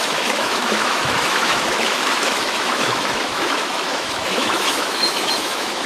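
Shallow, fast river current running over a gravel and rock bed: a steady rush of flowing water.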